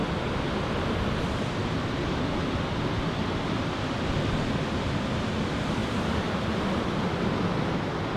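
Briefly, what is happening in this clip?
Fast mountain river rushing close by: a loud, steady wash of water noise that does not change.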